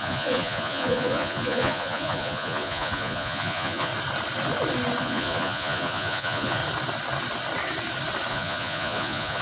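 Adobo sauce with chicken feet and liver simmering in a pan: a steady low bubbling hiss with a few faint small pops.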